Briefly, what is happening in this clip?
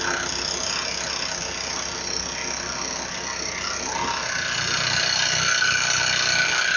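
Small homemade brass engine being spun over by its little electric starter motor, a continuous mechanical clatter of piston and valves. It turns over without firing, as the ignition is giving no spark.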